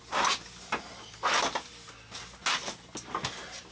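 Plastic shower curtain rustling in several short bursts as it is handled and pulled down off its rail, with a few sharp clicks from the curtain hardware.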